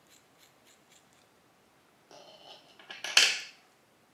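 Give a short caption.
Small scissors snipping through long curly human-hair extensions to cut layers at the front.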